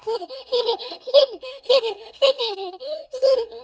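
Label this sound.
baby laughter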